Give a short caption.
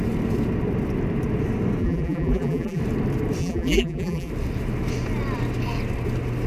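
Steady low road and engine rumble of a moving car, heard from inside the cabin, with faint voices now and then.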